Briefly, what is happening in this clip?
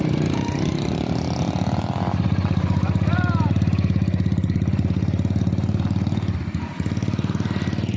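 Several motorcycle engines idling together, their pitch rising and falling now and then as throttles are blipped.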